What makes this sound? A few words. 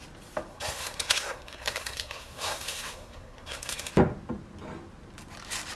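paper towel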